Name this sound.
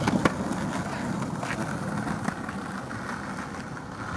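skateboard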